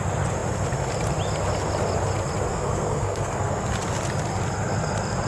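Steady high-pitched chorus of insects, with a low steady rumble underneath.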